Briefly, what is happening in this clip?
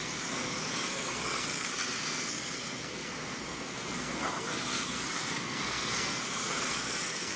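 Electric 1/10-scale RC dirt oval race cars with 17.5-turn brushless motors running laps, their motors whining up and down again and again as the cars pass and accelerate, over a constant noise with voices in the background.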